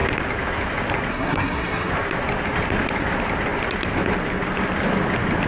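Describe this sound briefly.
Class 731 diesel locomotive heard from its cab while banking a heavy freight train: a steady running rumble broken by irregular sharp clicks and knocks.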